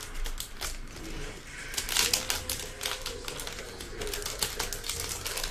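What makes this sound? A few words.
card pack wrapper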